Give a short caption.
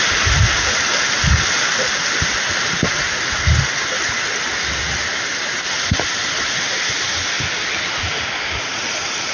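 Heavy rain falling steadily, an even hiss throughout.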